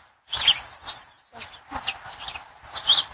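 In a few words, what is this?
animal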